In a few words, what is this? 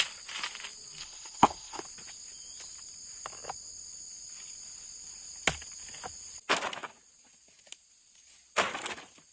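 digging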